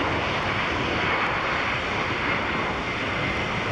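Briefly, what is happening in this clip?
A Boeing E-4B's four General Electric CF6-50 turbofans at takeoff thrust during the takeoff roll: a steady, wide jet rush.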